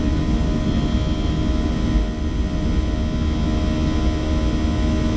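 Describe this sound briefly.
Boeing 737-800's CFM56-7B jet engines at takeoff thrust, heard from inside the cabin: a loud, steady rumble with a layer of steady whining tones through the takeoff roll.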